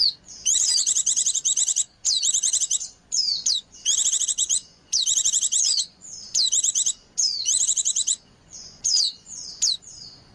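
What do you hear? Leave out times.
White-eye (pleci) calls.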